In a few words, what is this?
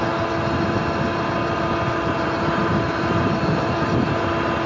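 electric motorbike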